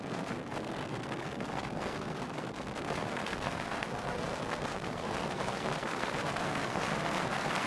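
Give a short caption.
A car driving at steady speed, heard from inside the cabin: a steady drone of engine and tyre noise, with wind rushing over the microphone.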